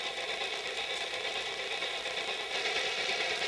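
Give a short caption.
HO-scale model steam locomotive and freight train running along the track: a steady mechanical running sound of the model's motor and wheels.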